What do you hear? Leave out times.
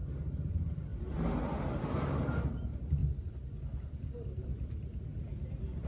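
A vehicle engine idling with a low, steady rumble.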